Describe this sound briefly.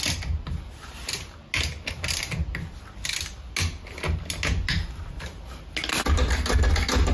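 Ratchet wrench clicking as the wheel nuts are run onto a microcar's wheel, with scattered clicks and knocks of the nuts and tool.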